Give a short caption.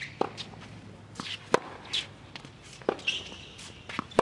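Tennis rally on a hard court.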